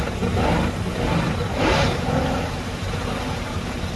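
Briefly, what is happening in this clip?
Mercury outboard on an Allison hot-rod boat running in the water at the trailer, its revs rising and falling again and again and throwing up propeller spray.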